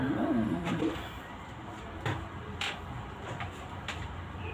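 Several light clicks and knocks, spaced about half a second to a second apart, from things being handled on a table. A short falling squeak comes near the end.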